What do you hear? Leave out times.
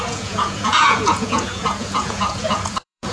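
Chickens clucking.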